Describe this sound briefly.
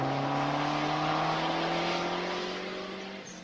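Audi A4 rally car's engine driven hard through a bend.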